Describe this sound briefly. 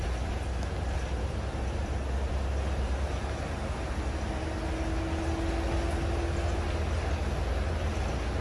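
Volvo B7RLE single-deck bus under way, heard from inside the cabin.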